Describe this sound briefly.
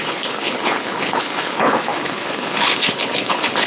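Hand-held salt and pepper mill being twisted to grind seasoning: a few scattered clicks and a knock.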